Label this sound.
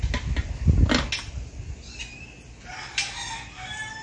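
rooster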